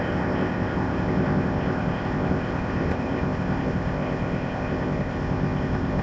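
ATV (four-wheeler) engine running steadily under way along a dirt trail.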